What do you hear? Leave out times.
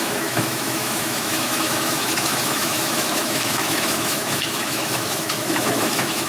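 Tap water runs onto freshly boiled noodles in a plastic colander in a steel sink while hands rinse and rub them, to cool and wash the noodles.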